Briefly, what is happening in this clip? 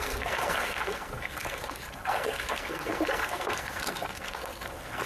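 Kayak paddle strokes: water splashing and dripping off the blades in an irregular run.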